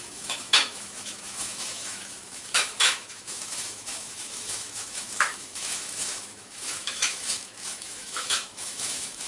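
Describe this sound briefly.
A spoon and hands mixing a shredded salad in a plastic bowl.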